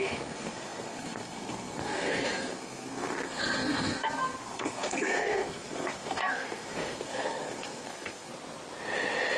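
Scattered light metallic clicks and knocks as cast aluminium motorcycle engine casings and covers are picked up, moved and set down by hand, a few sharp ticks spread through with soft handling noise between.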